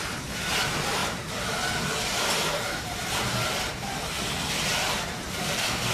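Freight train of covered goods wagons rolling past close by: a steady rumble and rattle of wheels and wagon bodies that swells and dips as each wagon goes by.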